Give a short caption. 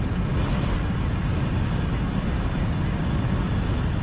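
Amtrak GE P42DC locomotive's horn blowing the grade-crossing signal: long, long, short, long, in a chord of several tones. It comes over the steady rumble of road and wind noise in a car keeping pace with the train.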